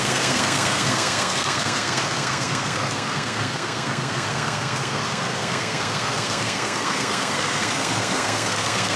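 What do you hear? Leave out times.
Model railway trains running on the layout's track: a steady rushing whirr of small motors and wheels on rails.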